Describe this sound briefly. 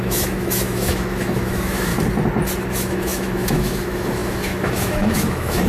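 Gloved hands handling a subwoofer cone and basket, making soft irregular rustles and small clicks with a few light knocks, over a steady low hum.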